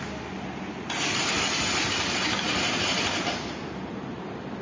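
Bajaj Discover 125 single-cylinder motorcycle engine running just after being started, with its exhaust noise swelling about a second in and easing off again near the end.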